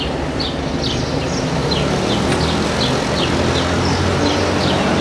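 A small bird chirping over and over, short falling chirps about two or three a second, over the low hum of street traffic.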